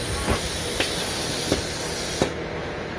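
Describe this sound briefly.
Manncorp 384v pick-and-place machine running at 40% speed.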